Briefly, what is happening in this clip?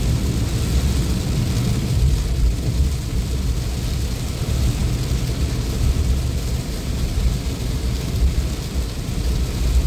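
Heavy rain drumming on a car's roof and windshield, heard from inside the car as a loud, steady rushing noise with a deep rumble.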